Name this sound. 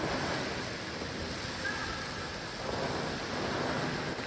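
geyser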